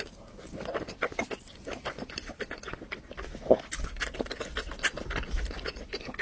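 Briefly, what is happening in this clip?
Close-miked eating.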